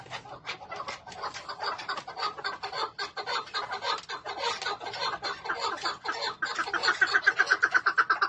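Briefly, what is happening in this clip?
Chukar partridges calling.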